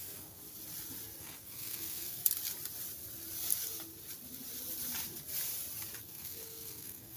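Dry grass crackling and rustling as it is handled and spread by hand as mulch around plants, with a couple of sharper clicks about two and three seconds in.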